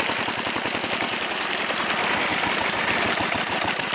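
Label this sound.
diesel engine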